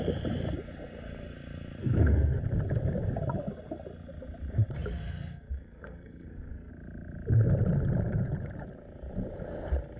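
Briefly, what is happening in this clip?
Scuba diver breathing through a regulator underwater.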